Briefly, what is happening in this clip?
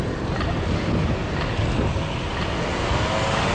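Wind buffeting the microphone and the low rumble of a fixed-gear bicycle rolling over cobblestones, with scattered short clicks and rattles.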